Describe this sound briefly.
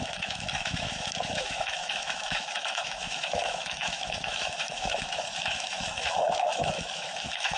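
Underwater reef ambience heard through a camera housing: a steady wash of water noise dotted with fine crackling clicks.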